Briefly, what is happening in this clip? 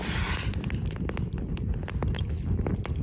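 A pink grapefruit half squeezed by hand over a bowl of barbecue sauce.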